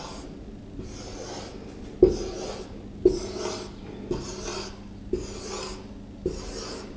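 Whiteboard marker drawing circles on a whiteboard, one scratchy stroke about every second. Two sharp taps, about two and three seconds in, are the loudest sounds.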